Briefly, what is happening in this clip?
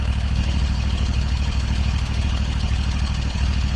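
Scag zero-turn mower's engine running steadily.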